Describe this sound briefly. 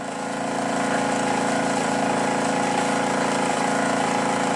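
Cheddar Puffin Mk1 model steam engine running steadily on live steam from its gas-fired boiler, a fast even beat over a steady hum.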